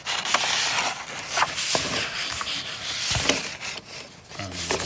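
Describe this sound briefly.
Sheets of drawing paper rustling and sliding under a hand, in irregular scrapes with a few small taps.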